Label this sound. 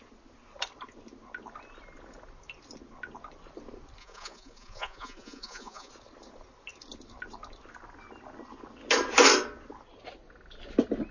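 pouring and stirring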